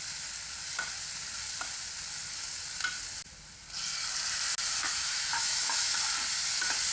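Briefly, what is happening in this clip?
Chopped onions frying in hot oil in a non-stick kadai, sizzling steadily, with a spatula clicking and scraping against the pan as they are stirred.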